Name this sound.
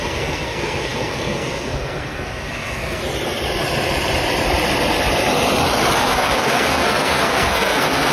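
waterfall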